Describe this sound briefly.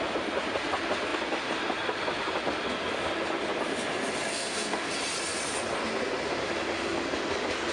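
Freight train of tank cars and boxcars passing close by: steel wheels rolling and clattering over the rails in a loud, steady, unbroken run of car after car.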